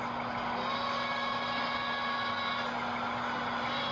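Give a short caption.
HO scale model of a Pennsylvania Railroad streamlined K4 steam locomotive, its Tsunami 2 steam sound decoder playing locomotive sounds through the model's speaker over a steady hum, slowly growing louder as it approaches.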